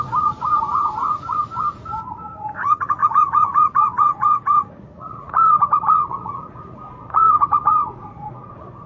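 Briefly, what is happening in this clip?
Zebra dove cooing.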